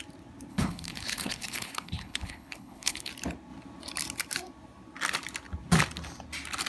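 Silicone spatula working thick fudge in a parchment-lined baking dish: irregular scrapes and taps, with the parchment paper crinkling. A sharper knock about five and a half seconds in.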